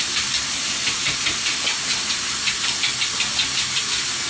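A comb scratching through thick hair in quick light strokes, about four or five a second, over a steady background hiss.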